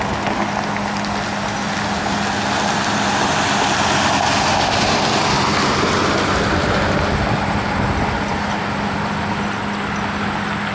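Street ambience: a motor vehicle passes, swelling to its loudest about halfway through and then fading, over a steady low hum.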